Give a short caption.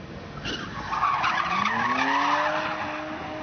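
Rally car engine revving hard through a hairpin, the note climbing, dropping away.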